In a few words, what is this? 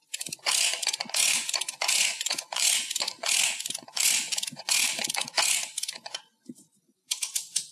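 ratchet wrench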